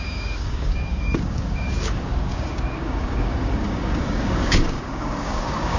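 Roadside vehicle ambience: a steady low rumble of idling truck and traffic, with a high warning beep repeating a little more than once a second and fading away over the first few seconds. A single sharp knock, the loudest sound, comes about five seconds in, and the rush of a passing vehicle builds near the end.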